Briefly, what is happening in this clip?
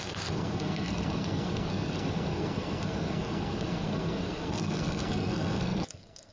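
Flatbread sizzling in a frying pan on a gas stove, over a steady low hum, with several louder hissing spells and a few clinks and scrapes of tongs and fork as it is turned.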